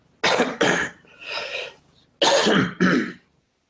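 A man coughing into his fist: two pairs of sharp, loud coughs about two seconds apart, with a quieter sound between them.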